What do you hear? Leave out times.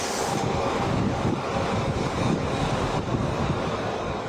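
An HS1 multi-purpose vehicle and track machine rumbling past on the high-speed line, mixed with wind buffeting the microphone.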